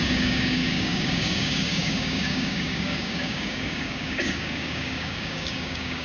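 Diesel railcar moving away along the track, its running noise fading steadily, with one sharp click about four and a half seconds in.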